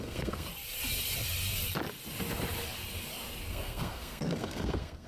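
A steady low rumble with a hissing surge about a second in, and several sharp knocks: one about half a second in, one at about two seconds, and two more near the end.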